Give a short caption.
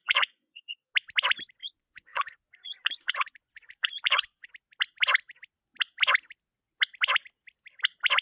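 Common quail calling over and over.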